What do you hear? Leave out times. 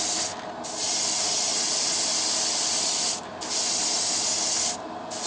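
0.3 mm airbrush (GSI Creos Procon Boy) spraying thinned gloss clear coat at about 20 PSI, a steady hiss broken by brief stops as the trigger is let off and pressed again.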